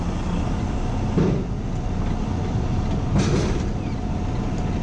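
Semi-truck's diesel engine idling steadily with a low rumble. Two short, louder noises break in over it, about two seconds apart.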